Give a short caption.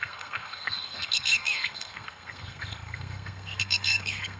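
Birds calling.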